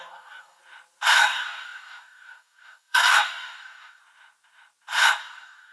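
Three quiet, short breaths about two seconds apart, each dying away within half a second.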